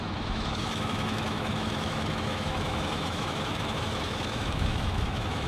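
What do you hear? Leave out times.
Ford ambulance engine idling steadily, with a faint steady high whine over the engine noise.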